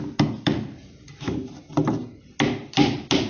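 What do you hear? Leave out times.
Hammer driving nails into the timber and plywood of a formwork box: scattered knocks and wooden thunks.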